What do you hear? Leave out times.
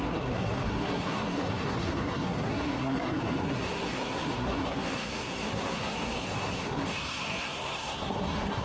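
Freight train cars rolling past close by: a steady rumble and clatter of steel wheels on the rails.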